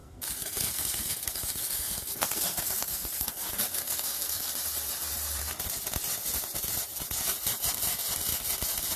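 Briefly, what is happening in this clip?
Electric arc welding on steel, the arc crackling and hissing in runs.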